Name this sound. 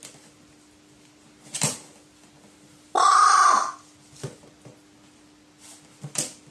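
crow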